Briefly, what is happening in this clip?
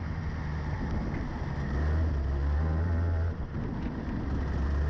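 Rotax Max 125cc two-stroke kart engine, heard from on board, revving up and down over and over as the kart laps the circuit. Its pitch climbs on the straights and drops off into the corners.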